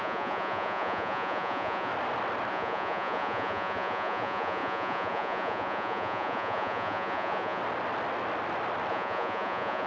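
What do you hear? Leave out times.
TrueLite ultralight aircraft's engine and propeller running steadily under a loud, even rush of wind on the microphone, with a faint low hum beneath that does not change.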